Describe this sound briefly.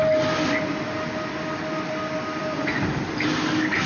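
Siplace X4 SMT pick-and-place machine running.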